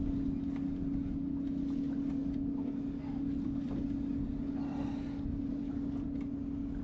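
Boat's engine idling with a steady hum, over low rumbling wind and water noise.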